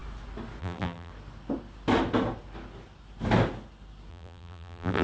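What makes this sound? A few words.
knock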